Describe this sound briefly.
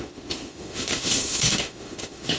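Handling noise of a resin-coated picture magnet board and small resin charms.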